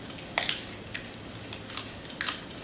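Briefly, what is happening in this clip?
Yorkshire terrier chewing a raw chicken leg.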